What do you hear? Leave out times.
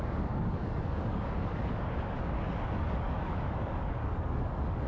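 A car driving at highway speed: steady tyre and wind noise with no change throughout.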